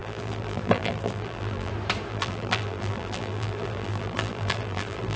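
Tarot cards being shuffled and handled in the hands, an irregular run of soft card clicks and flicks. A steady low hum runs underneath.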